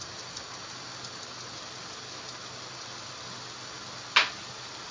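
Eggs and spinach cooking in a frying pan: a low, steady sizzle with a few faint crackles near the start, and one sharp click a little over four seconds in.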